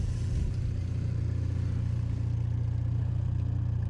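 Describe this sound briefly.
Boat engine running steadily at trolling speed, a constant low hum.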